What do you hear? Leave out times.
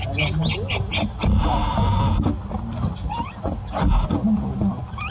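Baby monkey giving short, high squeaking cries now and then, with a few sharp clicks and rustles.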